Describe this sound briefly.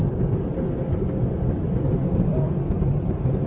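Automatic car wash running, heard from inside the car: a steady low rumble of its motors and spinning brushes.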